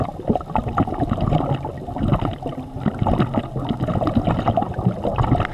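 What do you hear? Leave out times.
Scuba regulator breathing heard underwater through a camera housing.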